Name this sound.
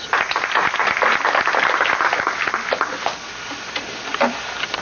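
applause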